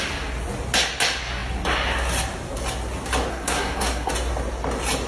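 Metal clanks and scrapes of a ladle knocking against the metal lids and rim of a huge cauldron of rice, with irregular sharp knocks over a steady background hiss.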